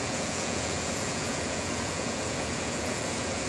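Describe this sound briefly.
Diesel locomotive of a Thai passenger train running steadily while standing at the platform.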